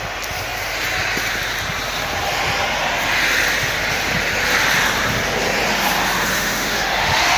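Distant motor-vehicle noise with wind: a steady rush that swells and fades twice, around the middle and again near the end.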